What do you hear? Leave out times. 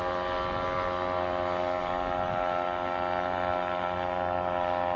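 Small Yamaha 2 hp outboard motor running at a steady pitch on a light inflatable boat, a droning buzz.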